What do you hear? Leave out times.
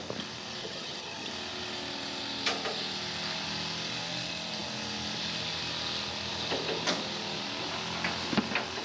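A trailer-mounted leaf loader's gas engine running steadily.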